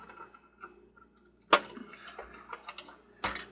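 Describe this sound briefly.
Irregular light clicks and taps from hands handling small plastic carousel parts and a metal nut being worked onto the rotor shaft, with a few sharper knocks scattered through.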